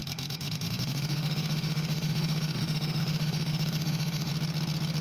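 Moki 250cc five-cylinder radial petrol engine of a quarter-scale RC Hawker Sea Fury running on the ground just after starting, uneven at first and settling into a steady idle about half a second in.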